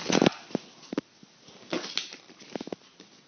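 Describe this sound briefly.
Handling noise.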